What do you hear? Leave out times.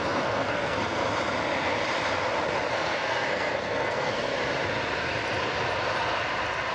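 Boeing 737-800 jet airliner's CFM56-7B turbofan engines at high power during the takeoff roll: loud, steady jet noise with several held whining tones.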